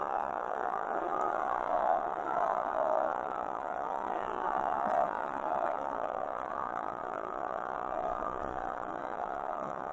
Serra Dourada, Jogo do Vila Nova F.C.
Jogo do Vila Nova pela Serie B de 2009